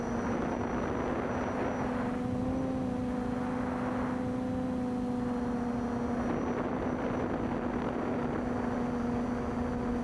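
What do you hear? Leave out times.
Quadcopter's four SunnySky 2212-13 980kv brushless motors spinning 9x5 propellers, a steady droning whine heard from the onboard camera. A rushing noise swells and fades several times.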